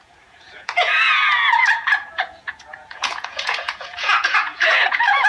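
High-pitched giggling and laughter. It starts about a second in with a high squealing laugh after a brief hush, then comes back as choppy giggles.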